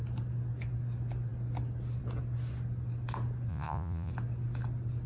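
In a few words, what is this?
marker on slime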